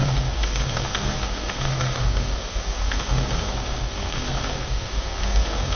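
Typing on a computer keyboard: a run of light, irregular key clicks over a steady low hum.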